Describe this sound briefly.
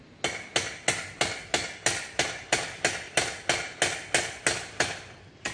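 Hammer striking metal, fixing a fence post's bolt: a few scattered taps over a steady low rumble.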